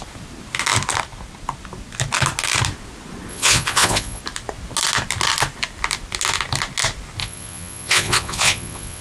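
Honeycomb beeswax sheet being folded and creased by fingertips on a cloth: about a dozen short, sharp, sticky crinkling sounds in irregular clusters, with quiet gaps between them.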